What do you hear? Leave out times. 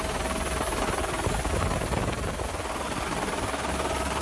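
Helicopter engine and rotor noise heard from aboard: loud and steady.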